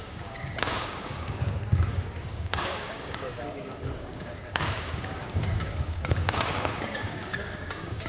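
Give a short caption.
Badminton rally in a large hall.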